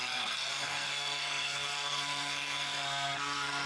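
Handheld rotary tool running at full speed while cutting into a carbon-fibre rear diffuser: a loud, steady high-pitched whine with a gritty cutting hiss.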